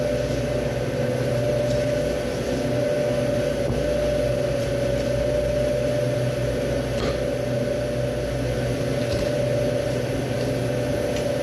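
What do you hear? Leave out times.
Steady machine hum with a strong, even drone, with a few faint clicks as a knife cuts along beef ribs on a plastic cutting board.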